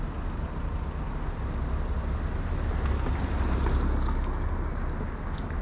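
Street traffic: a car passes by, growing louder to a peak about three and a half seconds in and then fading, over a steady low rumble.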